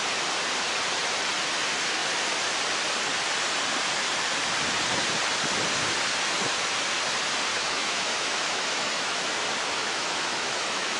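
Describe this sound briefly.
Waterfall pouring over rock cliffs: a steady rushing noise.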